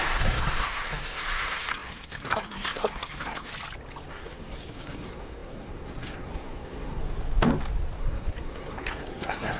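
Water poured from a steel basin over a slab of meat, gushing and splashing for about two and a half seconds, then scattered drips and splashes as the wet meat is handled. A single thump about seven seconds in.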